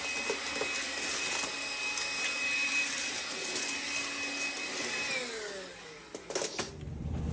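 Stick vacuum cleaner running with a steady high whine. About five and a half seconds in it is switched off and the motor winds down with a falling pitch. Near the end come a few knocks, then a van's engine idling low.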